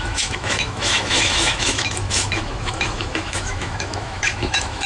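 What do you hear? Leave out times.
Wooden chopsticks clicking and scraping against a ceramic bowl as the last bits of food are picked up, with irregular sharp taps and chewing between them.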